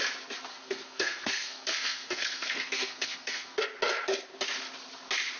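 Irregular sharp knocks and clatters, two or three a second, of a mixing bowl tapped and shaken against a steel saucepan to empty a cheese mixture onto mashed potato.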